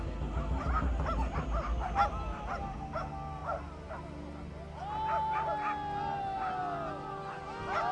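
Greyhounds yelping and barking in quick, excited succession. About halfway through this gives way to long drawn-out howl-like calls that sag slowly in pitch, with several overlapping near the end.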